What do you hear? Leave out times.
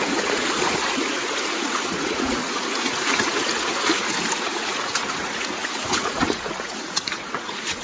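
Shallow stony river running over a gravel riffle, growing steadily louder as it is approached.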